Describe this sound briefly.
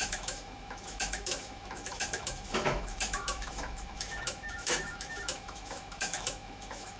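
Master clock 36 and GMT34 relay sets clicking away.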